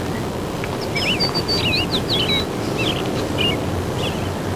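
Birds chirping: a quick run of high, twittering calls about a second in, then a few single chirps, over a faint steady background hum.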